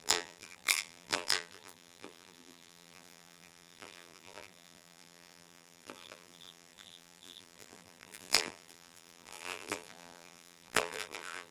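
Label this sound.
kitchen utensils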